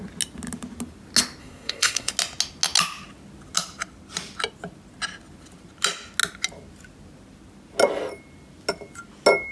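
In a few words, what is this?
drink can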